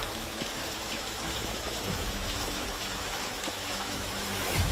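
Heavy hurricane rain pouring onto a paved street: a steady, even hiss. A low rumble swells near the end.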